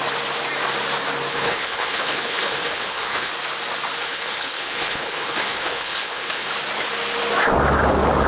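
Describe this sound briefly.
Motorized outrigger boat's bow cutting through the sea: a steady hiss of rushing water and spray, with a faint engine drone underneath.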